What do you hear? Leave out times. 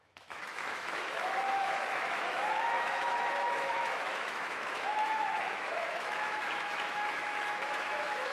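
Audience applauding, with a few cheering voices over the clapping.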